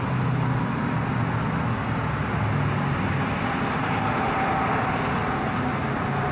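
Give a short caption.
Steady road-traffic noise from passing cars.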